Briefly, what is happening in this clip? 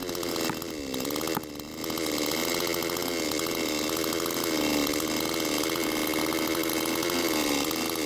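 Gasoline chainsaw idling steadily.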